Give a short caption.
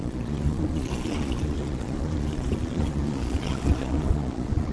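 Wind buffeting the phone's microphone on an open boat: a steady, uneven low rumble.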